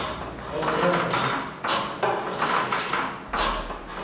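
People talking, with the words indistinct.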